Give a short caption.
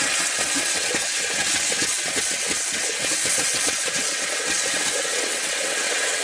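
Motorhome bathroom sink faucet running full into the basin with an irregular spitting crackle: air being bled out of the freshly pressurized fresh-water lines.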